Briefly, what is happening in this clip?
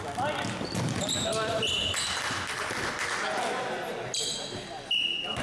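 Basketball game on a gym's hardwood court: the ball bouncing as it is dribbled, short high squeaks of sneakers on the floor, and players' voices calling out in the echoing hall.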